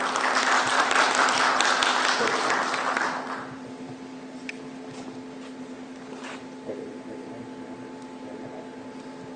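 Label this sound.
audience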